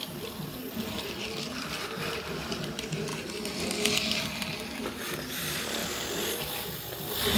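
A boy's low, wordless vocal sounds, wavering in pitch, with a louder, noisier burst near the end.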